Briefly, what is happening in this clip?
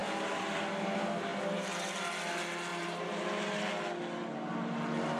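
Several IMCA Sport Compact race cars running hard on a dirt oval, their four-cylinder engines overlapping and rising and falling in pitch as they lap the track.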